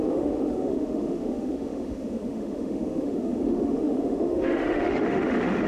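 Steady low rumbling noise. About three-quarters of the way through, a brighter hiss with faint crackles joins it.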